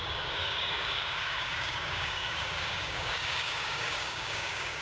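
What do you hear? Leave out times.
Boeing 777-300ER's twin GE90 jet engines on a landing: a jet whine with several tones that drift in pitch on final approach, growing steadily louder through touchdown and into the rollout.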